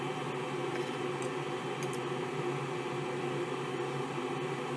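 Steady mechanical hum from a kitchen appliance or fan. A few faint clicks come about one and a half to two seconds in, from a knife slicing roast pork on a plastic cutting board.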